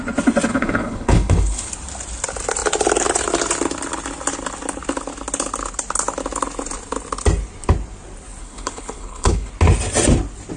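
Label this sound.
blender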